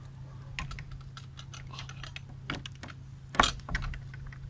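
Irregular light clicks and rattles of a dog collar being handled and fastened around a dog's neck, with one louder click about three and a half seconds in.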